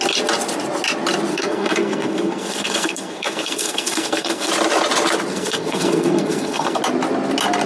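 Clear plastic airtight storage containers being unpacked and set down on a counter: a string of light plastic clicks and knocks at irregular intervals, with rustling of plastic wrapping.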